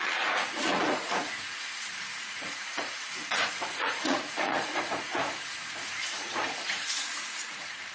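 Metal clinks and clatters against a saucepan in two quick runs, over the steady sizzle of meat rolls (zrazy) frying in a pan.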